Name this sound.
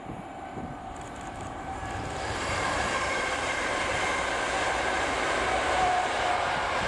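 train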